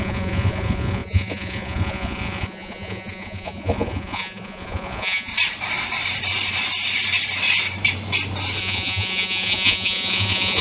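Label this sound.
diesel train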